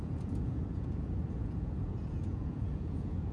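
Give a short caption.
Airbus A319 cabin noise on short final approach, heard from a window seat beside the wing: a steady low rumble of the engines and rushing air.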